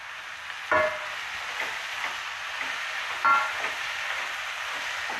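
Mixed vegetables and freshly added chopped tomatoes sizzling in a pressure cooker while a wooden spatula stirs them, with a ringing clank of the spatula against the metal pot about half a second in and again midway, and softer scrapes between.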